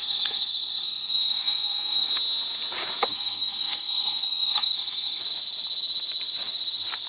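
Insects buzzing in a steady, shrill, high drone with a slight pulse, dotted with a few faint rustles and snaps of leafy branches being pulled by hand.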